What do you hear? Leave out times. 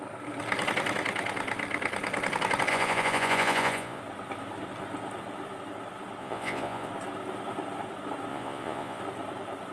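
Black domestic straight-stitch sewing machine stitching in two runs.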